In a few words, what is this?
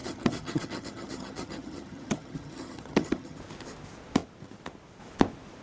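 cat scratching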